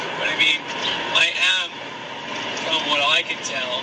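A man's voice speaking, over the steady noise of a car cabin while driving.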